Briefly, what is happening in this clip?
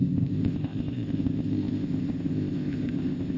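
Engine of an off-road vehicle running loud and steady as it rides across sand, its note dipping in pitch and climbing back a few times with throttle changes.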